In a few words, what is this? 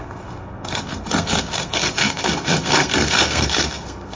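bread knife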